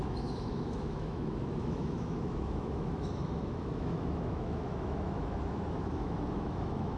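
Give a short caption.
Go-kart driving around an indoor track, heard from on board: a loud, steady rumble, with a few short high tyre squeals in the corners.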